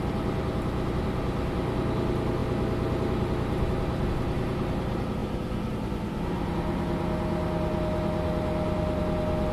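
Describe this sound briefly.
Mercedes-Benz Citaro Facelift LE city bus's diesel engine idling steadily, heard from behind the bus, with a few short sharp clicks now and then.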